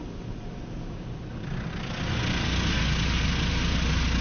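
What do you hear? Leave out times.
Automatic tunnel car wash heard from inside the car: a steady low rumble of the wash machinery.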